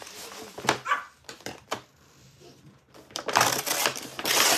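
A brown paper mailer envelope is torn open by hand, with two loud rips near the end. A dog barks about a second in.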